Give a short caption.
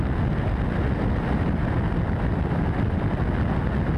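MD600N turbine-engined NOTAR helicopter in flight: a loud, steady rush of engine and rotor noise, heavy in the bass, mixed with wind on the microphone and unchanging throughout.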